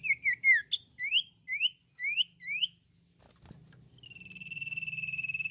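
Common iora singing: a quick run of falling chirps, then about five rising whistled notes, then a long steady whistle (the 'nyiul') held about a second and a half, ending in one quick falling note. A brief soft knock comes about three and a half seconds in.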